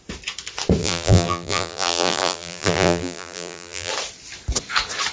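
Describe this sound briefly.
Scattered handling knocks and clicks with some rustling of cloth.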